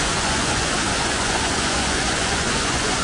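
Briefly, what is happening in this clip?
Shiraito Falls, a wide, low waterfall of many thin threads of spring water, falling with a steady, hissing rush that never lets up.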